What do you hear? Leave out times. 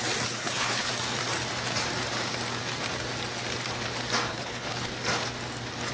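Model train running past on its track: a steady rushing rattle of the locomotive and cars rolling on the rails over a steady low hum, with irregular clicks.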